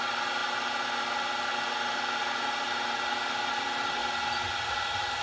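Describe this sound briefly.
Milling machine running with a steady whine while an end mill machines an aluminium plate.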